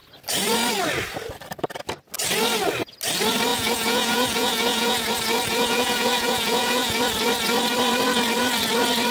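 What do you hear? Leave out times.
Electric wood planer running.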